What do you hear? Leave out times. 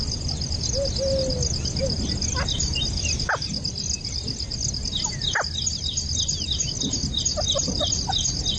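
Grey francolin calling.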